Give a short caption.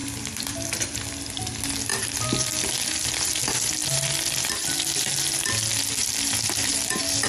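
Sliced shallots, chillies and curry leaves sizzling in hot coconut oil in a steel pan, the tempering for a Kerala fish curry, with a metal spoon stirring and clicking against the pan.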